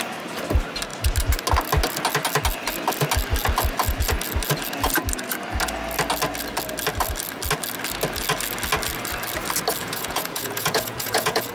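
Hand socket ratchet clicking in quick runs of ticks as it turns the crankshaft pulley bolt.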